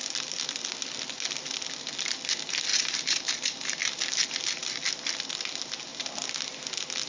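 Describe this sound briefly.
Egg fried rice sizzling in a small frying pan over a portable gas stove, stirred with metal chopsticks that click and scrape against the pan.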